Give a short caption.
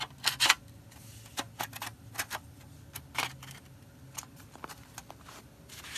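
Handling of a MacBook Pro's aluminium bottom case.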